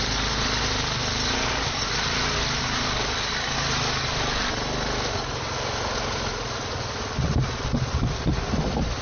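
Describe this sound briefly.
Quad bike (ATV) engine running steadily while riding over a rough, rocky track.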